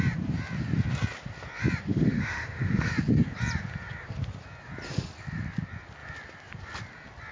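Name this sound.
crow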